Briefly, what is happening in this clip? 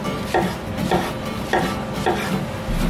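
Chef's knife cutting through a peeled pineapple and striking a plastic cutting board.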